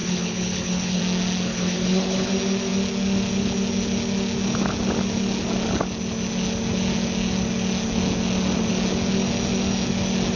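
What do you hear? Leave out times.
Fortis Titan tricopter's three SunnySky 1400KV brushless motors spinning Graupner propellers, a steady buzzing hum as heard from a camera on board the craft in low flight.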